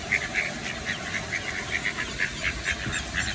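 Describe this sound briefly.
Mallard ducklings peeping.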